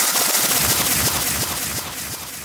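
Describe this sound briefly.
Hardcore rave track on the PA.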